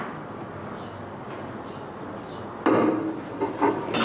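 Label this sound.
room ambience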